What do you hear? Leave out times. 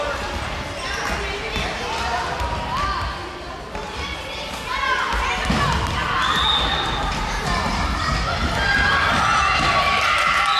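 Children shouting and calling out during a ball game in a sports hall, with a ball thudding on the floor a couple of times.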